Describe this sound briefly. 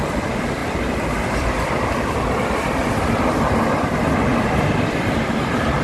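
Road traffic on a busy highway.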